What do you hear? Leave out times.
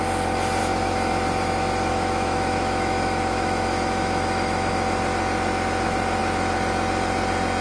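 Pancake air compressor running steadily, with several short hissing blasts of compressed air from a blow gun, blowing dust out of drilled holes so the epoxy will bond.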